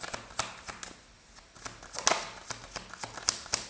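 Tarot cards being shuffled by hand: a run of quick, crisp card clicks that thins out about a second in, then picks up again, louder and denser, for the second half.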